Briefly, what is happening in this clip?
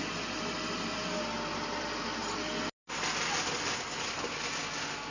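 Mahindra EarthMaster backhoe loader's diesel engine running under working load, with crowd voices.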